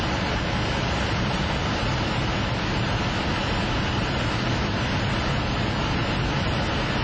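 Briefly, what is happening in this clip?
Steady rush of engine, tyre and wind noise heard inside a car driving along a narrow mountain road.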